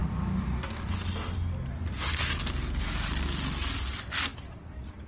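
Clear plastic bag crinkling in three bursts, the longest about one and a half seconds in, as it is pulled off a PC tower case.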